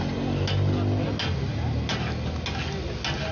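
Metal spatula scraping and clanking against a large iron tawa griddle as chicken is stirred in sizzling oil, with sharp clinks about every two-thirds of a second: the rhythmic 'taka tak' of the spatula.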